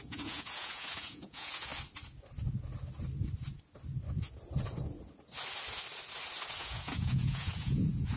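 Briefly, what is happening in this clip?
Thin plastic masking film rustling and crinkling as it is pulled and smoothed by hand over a glass door, in bursts with short pauses between them, with a low rumble at times underneath.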